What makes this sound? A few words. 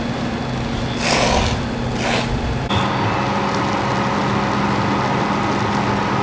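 fire truck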